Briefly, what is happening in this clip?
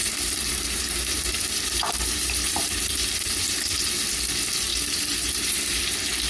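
Seasoned chicken pieces sizzling and crackling in melted butter in a hot frying pan as they are laid in to sear.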